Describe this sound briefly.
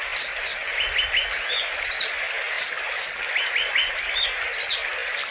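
A chorus of songbirds chirping.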